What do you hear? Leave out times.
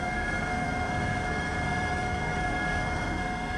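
Helicopter in flight, heard from on board: a steady rushing engine and rotor noise with a high turbine whine of several fixed tones over it.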